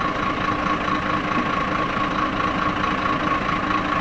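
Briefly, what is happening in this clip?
Iveco truck running steadily at a standstill, a continuous mechanical noise.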